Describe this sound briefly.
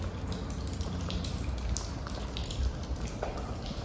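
Irregular light drips and taps in a damp stone tunnel over a steady low rumble, with water dripping and steps on the wet floor.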